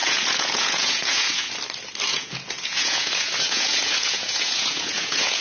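Clear plastic bags and pouch strips of diamond painting drills crinkling irregularly as they are handled and unfolded, dipping briefly quieter about halfway through.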